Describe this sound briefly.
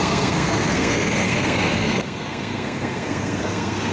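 Road traffic at a busy junction.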